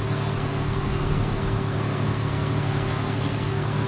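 A steady, unchanging low machine hum, such as a running motor or engine, with no breaks or changes.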